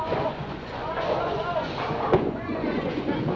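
Bowling alley din: several voices chattering at once, with two sharp knocks, one right at the start and one a little past halfway.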